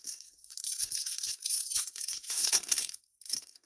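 A trading-card booster pack wrapper being torn open and crinkled: a dense crackling with many sharp ticks, busiest in the middle.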